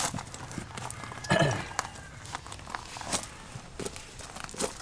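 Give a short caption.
Irregular clicks and scuffs of boots being unlaced and shifted on loose gravel.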